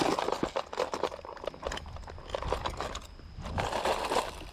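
Fishing lures clicking and clattering against each other and against a clear plastic tackle box as a hand rummages through its compartments. The clicks and knocks come irregularly.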